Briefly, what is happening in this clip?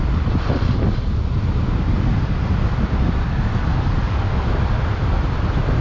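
Wind rumbling on the microphone over road traffic on wet pavement in heavy rain.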